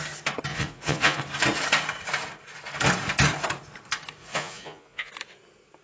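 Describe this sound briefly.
Hands working inside a PC case while plugging in a SATA cable.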